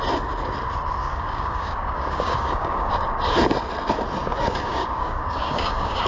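Irregular rustling and scraping of brush and gear over a steady background hiss.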